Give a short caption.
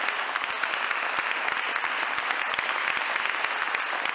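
Audience applauding: dense, sustained clapping that holds steady throughout.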